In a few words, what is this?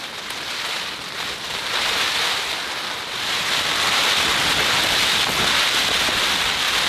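rain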